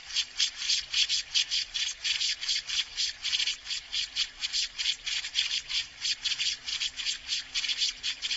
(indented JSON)
{
  "title": "Malton, UK - leaking pipe ...",
  "date": "2022-07-22 06:09:00",
  "description": "leaking pipe ... part of an irrigation system ... dpa 4060s in parabolic to mixpre3 ...",
  "latitude": "54.13",
  "longitude": "-0.56",
  "altitude": "101",
  "timezone": "Europe/London"
}